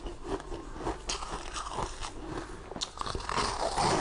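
Close-miked biting and crunching of frozen sweet ice, a run of crisp crunches with a sharp crack about three seconds in and louder crunching near the end.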